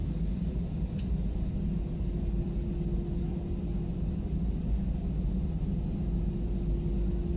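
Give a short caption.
Airbus A320-200 jet engines at taxi power, heard inside the cabin: a steady low rumble with a steady hum over it, as the airliner rolls along the taxiway.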